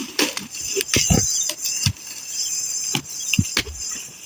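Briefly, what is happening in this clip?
Steady high drone of insects.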